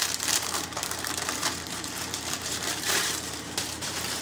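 Plastic packaging crinkling and rustling as it is handled, a dense run of small crackles.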